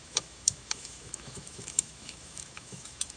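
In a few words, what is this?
lock pick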